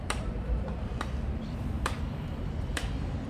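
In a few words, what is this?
clicks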